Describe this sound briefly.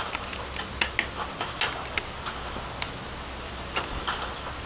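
Thin plastic battery cover of a Samsung Galaxy S II being pressed and fitted onto the phone's back. Scattered light plastic clicks and taps come irregularly.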